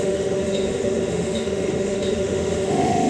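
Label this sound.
hydraulic pump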